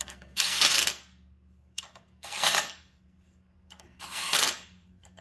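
Cordless impact driver running in four short bursts, about two seconds apart, lightly snugging the pressure plate bolts of a clutch on an LS1 V8. The bolts are only being run down to hold the clutch disc centred before they are torqued to spec.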